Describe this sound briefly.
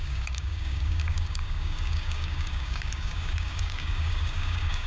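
Car driving on wet tarmac, heard from a camera suction-mounted on the outside of the body: a steady low rumble of wind and road, with scattered sharp ticks of raindrops hitting the camera.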